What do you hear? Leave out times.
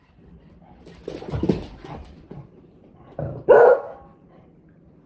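Dogs barking during play.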